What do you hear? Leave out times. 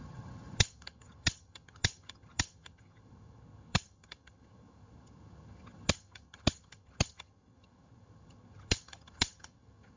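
Piezo gas grill starter snapping again and again as its spark discharges into a multimeter's input leads: about fifteen sharp clicks at irregular spacing, some in quick pairs.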